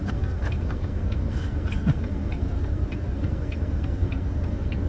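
Vehicle turn-signal indicator ticking steadily, about three ticks a second, over the low hum of the idling engine heard from inside the cab while stopped at a light.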